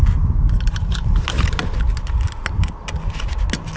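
Hand-held manual staple gun snapping staples through a roofing membrane: several sharp clacks, the clearest near the end. A low rumble runs underneath.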